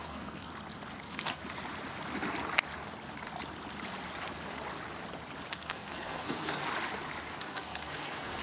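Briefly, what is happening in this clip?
Small waves lapping against a rocky lakeshore: a steady, uneven splashing hiss, with a few short clicks.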